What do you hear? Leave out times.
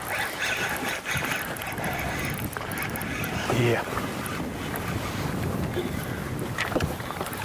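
Steady wind rushing over the microphone and water noise around an open boat.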